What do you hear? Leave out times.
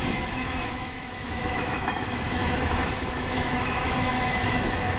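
Freight cars of an intermodal train, double-stack container cars and trailer-carrying spine cars, rolling past on the rails with a steady, loud rumble of wheels on track. A thin, steady high-pitched tone runs through it.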